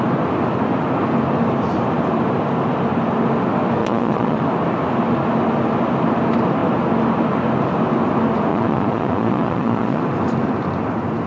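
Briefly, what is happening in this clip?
Car driving through a road tunnel, heard from inside the cabin.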